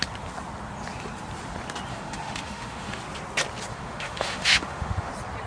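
A few light, scattered clicks and knocks over a steady low outdoor rumble, the loudest about four and a half seconds in.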